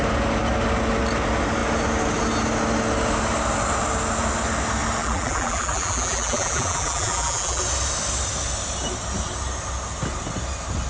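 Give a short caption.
Diesel train's engine running at a station, a steady deep rumble.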